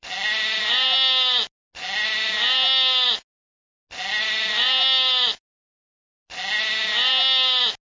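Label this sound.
sheep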